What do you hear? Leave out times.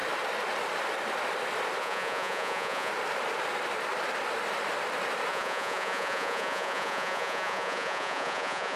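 Rushing water of a rocky mountain stream tumbling over stones and small cascades.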